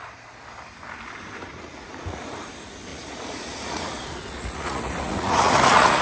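A car drifting sideways on a snowy road approaches and passes close, the noise of its engine and tyres in the snow growing steadily louder and loudest near the end, with two short low thumps along the way.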